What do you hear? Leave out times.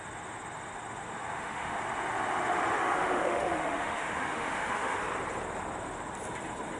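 Small diesel switcher locomotive hauling passenger coaches approaching along the track. Its engine and wheel noise grow steadily louder as it nears.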